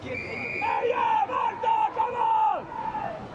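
People shouting: a run of loud, high-pitched calls starting about half a second in and breaking off shortly before the end.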